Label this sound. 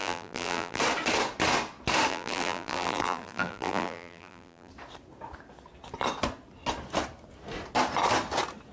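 cutting board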